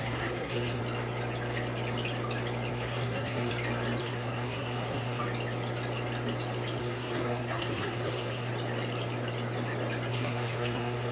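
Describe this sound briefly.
Saltwater reef aquarium's water circulation: a steady trickle with fine drips, over a constant low hum.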